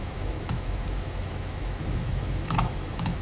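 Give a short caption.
A few faint clicks of a computer mouse over near silence.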